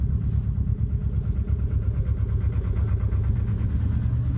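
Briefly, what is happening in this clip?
Massey Ferguson 35 tractor engine running steadily with a low, even pulsing beat, driving a trailed JF MS70 combine harvester, with some lighter rattling from the machinery.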